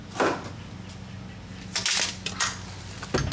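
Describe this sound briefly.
Pneumatic nailer firing nails one at a time into wall framing lumber.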